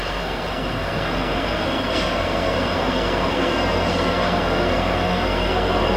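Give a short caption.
A CSX diesel-electric locomotive running light, with no train behind it, passes by.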